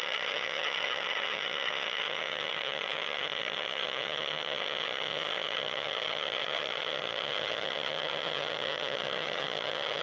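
Gauge 1 model diesel shunting locomotive hauling tank wagons along the track: a steady mechanical rattle with an engine-like running sound.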